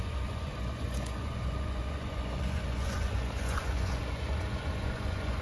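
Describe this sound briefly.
Tata Nexon's engine running with a steady low hum.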